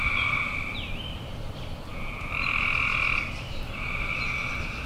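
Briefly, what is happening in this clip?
Frogs calling in chorus.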